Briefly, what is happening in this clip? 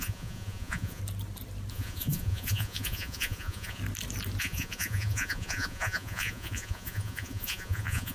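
A pixie-bob kitten chewing raw minced meat.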